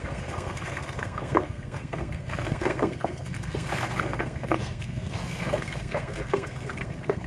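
Water and wet straw pouring out of a tipped aluminium pot into a shallow metal tray: splashing with many small irregular knocks and ticks as the debris lands and the pot shifts against the tray's edge.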